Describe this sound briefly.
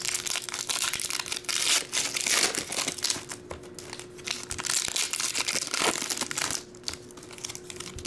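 Foil Pokémon booster-pack wrappers crinkling and tearing as packs are ripped open by hand, in repeated bursts with short pauses between, over a faint steady hum.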